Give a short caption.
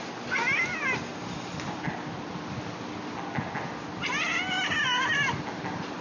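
Savannah cat chattering at a seagull.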